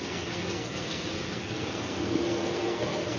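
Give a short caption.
Model freight train running on layout track.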